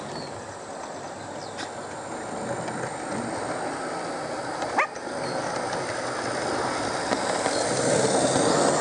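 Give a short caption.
Model railway trains running along the track: a steady rolling rumble from the wheels on the rails that swells and fades as the trains pass, with a couple of sharp clicks over rail joints.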